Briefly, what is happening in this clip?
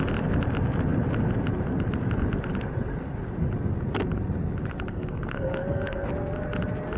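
Wind buffeting the microphone on a moving bicycle over a steady road rumble, with a few sharp knocks.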